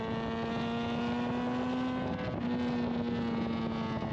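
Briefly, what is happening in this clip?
2020 Kawasaki Z H2's supercharged inline-four, with an SC Project CRT exhaust, under way.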